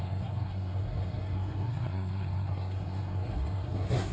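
Steady low machine hum, an even drone with no rhythm. A short voice sound rises briefly about four seconds in.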